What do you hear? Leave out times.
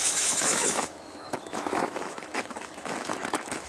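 A wild turkey flock feeding in snow, with many small clicks and rustles of scratching and pecking.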